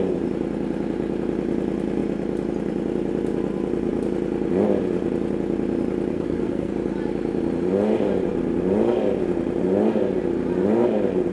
Silverstone Circuit, Towcester, UK - day of champions 2013 ... pit lane walkabout ...
day of champions ... silverstone ... rode lavaliers clipped to hat to ls 11 ...
East Midlands, England, United Kingdom